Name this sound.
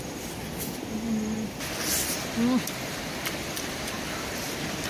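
human voice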